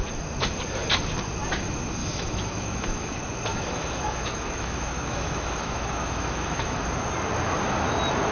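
Crickets trilling in a steady, unbroken high tone, with a few light clicks in the first few seconds.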